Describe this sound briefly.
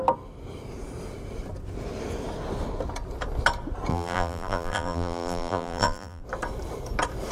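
Hand tools and metal parts clicking, knocking and scraping as a new serpentine belt tensioner is fitted into the engine bay. The clicks come irregularly, with a few sharper knocks among them.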